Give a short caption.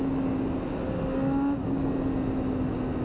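Superbike's inline-four engine under way with wind rush. It holds a steady, slowly sinking note.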